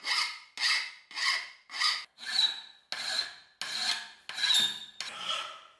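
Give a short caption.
Hand file worked back and forth over a small steel part clamped in a bench vise.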